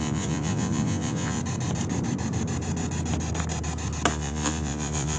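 Steady low drone of a moving car heard from inside the cabin, with rubbing handling noise on a handheld camera's microphone and a few short clicks.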